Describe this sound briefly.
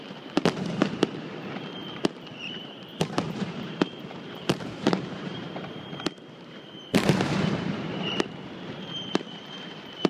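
Aerial fireworks shells bursting in a long irregular series of sharp bangs. Several spells of rumble come where many go off close together.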